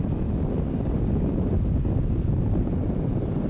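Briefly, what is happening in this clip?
Wind buffeting a camera mounted low on a riding electric bike, with road rumble under it, loud and steady.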